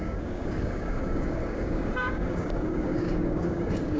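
Motorcycle engine, wind and road noise while riding in traffic and slowing down, with one short vehicle horn toot about two seconds in.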